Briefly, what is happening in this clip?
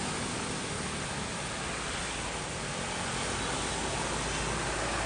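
Komatsu long-arm excavator's diesel engine working under hydraulic load as it lifts and swings the boom, over a steady rushing hiss.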